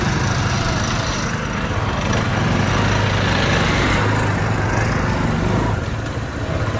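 Engine of a homemade off-road trike running under throttle, pulling in first gear, with a short dip in loudness about six seconds in.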